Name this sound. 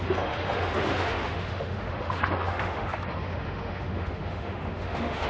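waves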